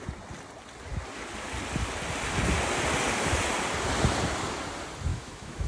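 Surf washing against a rocky shore, one wave's rush swelling about halfway through and then fading, with wind buffeting the microphone.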